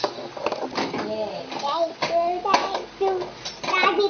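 A small child's voice talking and vocalising without clear words, with several sharp clicks and knocks as things are handled at the counter.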